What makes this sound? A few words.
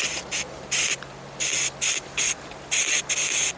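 spirit box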